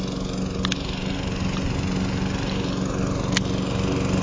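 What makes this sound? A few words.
lawn mower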